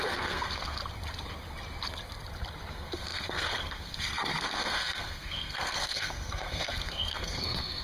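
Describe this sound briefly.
A person in waders sloshing and splashing through shallow muddy creek water and pushing through brush.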